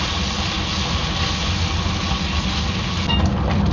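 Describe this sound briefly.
Marinated chicken cooking in butter in a nonstick pan.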